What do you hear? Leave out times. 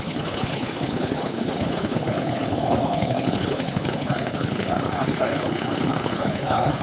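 A classic motorcycle engine running steadily with an even, rapid beat, under the chatter of a crowd of people.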